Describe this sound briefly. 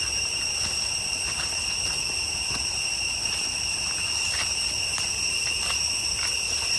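Cicadas droning in one continuous high-pitched whine that grows a little louder, with scattered crunches of footsteps on dry leaf litter.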